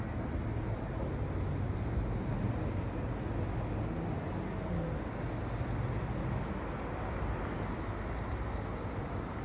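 Steady road traffic: cars driving along a multi-lane city street, a continuous rush of engines and tyres with a low hum.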